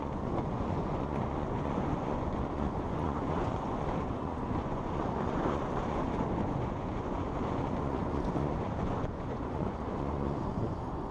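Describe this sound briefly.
Road traffic noise.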